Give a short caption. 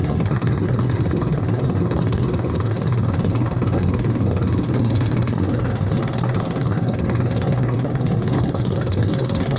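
A small boat's motor idling steadily.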